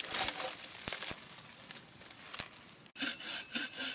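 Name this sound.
bow saw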